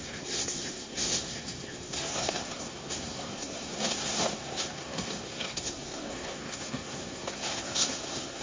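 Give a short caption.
Dry leaves and twigs rustling and crackling in scattered clicks.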